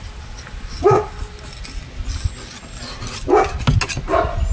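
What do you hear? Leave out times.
A dog barking: several short barks at irregular intervals.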